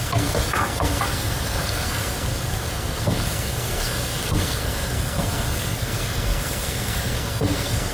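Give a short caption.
Spatula scraping and knocking irregularly against a nonstick frying pan as diced turnip curry is stirred, over a steady low hum and a light sizzle of the frying.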